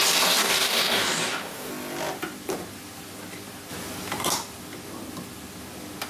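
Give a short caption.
N scale model train running on its track.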